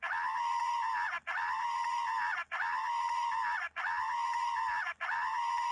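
A high-pitched scream, the same cry repeated about six times in a row like a looped clip, each lasting about a second and a quarter with a brief break between. Near the end it gives way to a shorter, wavering cry.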